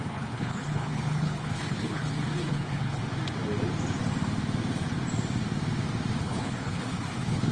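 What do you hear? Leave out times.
Outdoor ambience.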